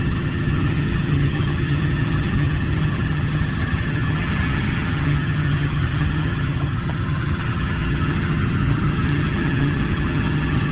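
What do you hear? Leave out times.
Motorcycle engines running steadily while riding in a group, the rider's own bike mixed with the engines of the motorcycles around it, over a steady low rumble.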